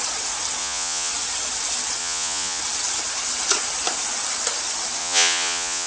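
Onion-garlic masala with a little water frying in a steel kadhai, sizzling steadily, with a few light utensil clinks about three and a half seconds in and again near the end.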